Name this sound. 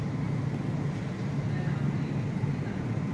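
refrigerator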